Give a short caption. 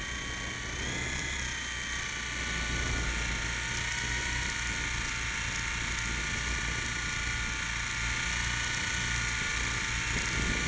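Radio-controlled model helicopter in flight, heard through a camera mounted on it: a steady high whine from its motor and gears over a low rumble of rotor wash.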